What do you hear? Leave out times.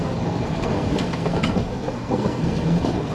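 Cab interior of a 2023 Toyota Tundra TRD Pro driving on a dirt trail: a steady low rumble from the truck and its tyres on the dirt. Scattered short clicks and knocks, from the cab or suspension going over bumps, come through it.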